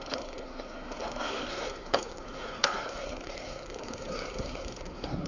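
Bicycle freewheel ticking as the bike coasts slowly on a gentle descent, with two sharp clicks a little past one and a half and two and a half seconds in, the second the loudest.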